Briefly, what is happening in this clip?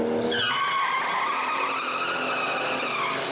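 Buick 455 cubic-inch V8s revving hard during drag-strip burnouts, the pitch climbing as the revs rise.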